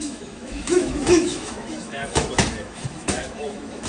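Punches landing in boxing sparring, gloves smacking on gloves and body: a few sharp hits, three of them close together in the second half.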